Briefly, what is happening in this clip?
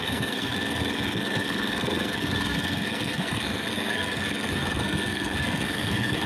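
Sewing machine running steadily while stitching free-motion embroidery into hooped dupatta fabric, a busy mechanical chatter with a steady whine.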